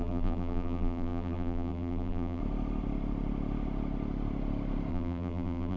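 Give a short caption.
Triumph Daytona 675's three-cylinder engine heard from the rider's seat on the move.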